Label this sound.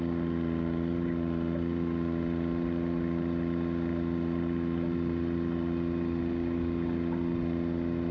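tractor engine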